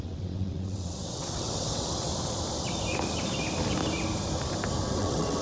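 Steady high-pitched drone of insects in summer woodland, setting in about half a second in, with a couple of sharp clicks about two and a half and three and a half seconds in.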